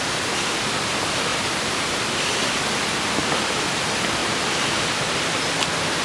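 A steady rushing hiss, with a few faint footsteps on a rocky, leaf-covered trail.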